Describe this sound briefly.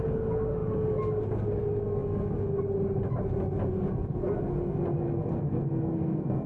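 Ride in a JR 211 series motor car: the whine of its MT61 traction motors falls steadily in pitch as the train slows, over the steady rumble of the wheels on the rails.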